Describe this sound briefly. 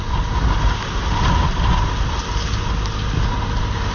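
Storm wind buffeting the microphone and heavy seas breaking around a steel longline fishing vessel, over the steady low hum of the boat's engine, with a faint whistle that comes and goes.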